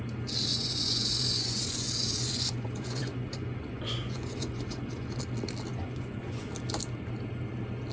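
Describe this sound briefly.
Close handling noises as a small toy is fiddled with: scraping, rustling and light clicks.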